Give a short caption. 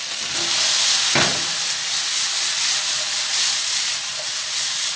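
Chicken, onion and carrot sizzling in a non-stick frying pan over a gas flame as they are stir-fried and tossed, with a few sharp knocks along the way.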